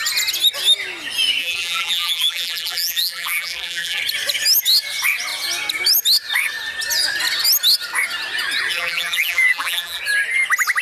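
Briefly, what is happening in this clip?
White-rumped shamas singing together in contest cages: a dense, unbroken stream of loud whistles, trills and harsh chattering notes.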